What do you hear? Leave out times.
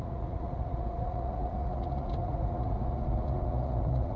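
A car driving on a motorway, heard from inside the cabin: a steady low rumble of engine and road noise.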